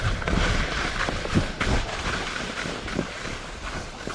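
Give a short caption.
Skis sliding and chattering over firm, rutted spring snow, with wind buffeting the microphone.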